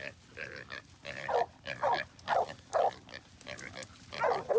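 A feral hog squealing and grunting in short, repeated cries while bay dogs are on it, with louder squeals through the middle and near the end.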